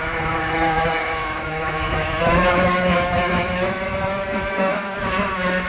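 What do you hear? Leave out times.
Motor of a 1974 Lesro Rapier model speedboat running on the water, a steady buzzing tone whose pitch wavers and shifts as it goes, with wind buffeting the microphone.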